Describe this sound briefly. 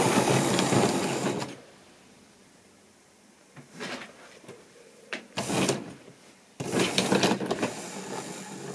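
Small clicks and knocks of model railway wagons being handled on the track.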